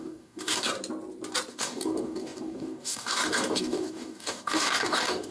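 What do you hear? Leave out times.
Sheet metal being curved by hand over the jaw of a bench vise to shape a patch panel: irregular scraping and rubbing of the panel against the vise, with light metallic clanks and brief ringing from the flexing sheet.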